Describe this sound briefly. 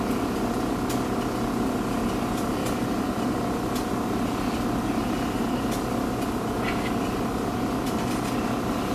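A steady motor hum with several fixed tones runs throughout, scattered with small pops from a pancake frying in a nonstick pan.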